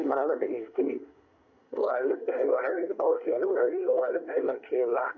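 Speech only: a man talking in Somali, his voice thin and narrow as if over a telephone line, with a short pause about one and a half seconds in.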